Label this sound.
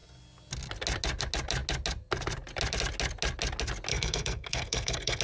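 typewriter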